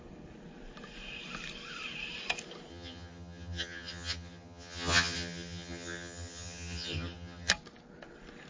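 Spinning reel being handled and a rod cast: a few light clicks of the reel, a brief whoosh of the cast about five seconds in, and a sharp click near the end.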